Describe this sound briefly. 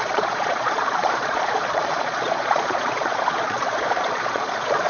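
Small stream running down a sloping rock slab and spilling into a pool: a steady rush of water full of small splashes.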